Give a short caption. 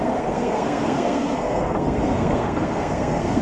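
Passenger coaches of a steam-hauled train rolling past close by, a steady rumble of wheels on rails.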